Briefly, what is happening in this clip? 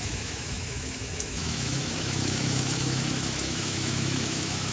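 Marinated lamb pieces sizzling in hot oil in a frying pan on a portable gas stove.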